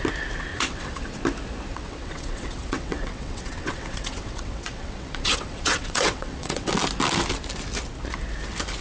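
Plastic shrink-wrap being picked at and torn off a DVD case: a few sharp crackles early on, then a dense run of crinkling and tearing about five and a half to seven and a half seconds in.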